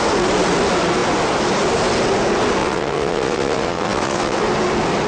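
Winged dirt-track sprint cars racing in a pack, their engines running hard at speed in a loud, steady drone with a faintly wavering pitch.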